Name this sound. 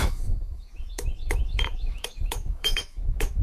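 hammer on anvil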